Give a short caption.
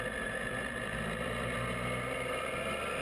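Triumph Tiger 800's three-cylinder engine running under way, its pitch rising and falling as the bike speeds up and slows, over a steady hiss of wind and tyre noise.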